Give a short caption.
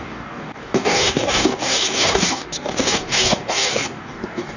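Kitchen handling sounds.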